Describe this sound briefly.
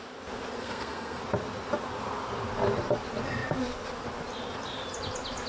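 Honey bees buzzing steadily around an open hive.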